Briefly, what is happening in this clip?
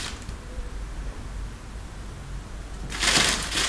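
A brown paper bag crinkling and rustling as it is handled, in two spells.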